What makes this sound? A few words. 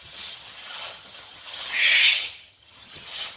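breathing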